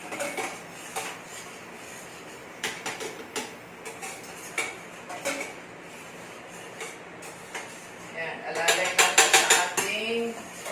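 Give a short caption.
Metal utensil clinking and scraping in a small stainless steel saucepan as it is stirred, in scattered taps.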